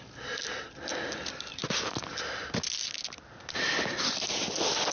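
Crusty snow crunching and crackling in irregular bursts as a bare hand digs and scrapes through it, with boots crunching on it as well.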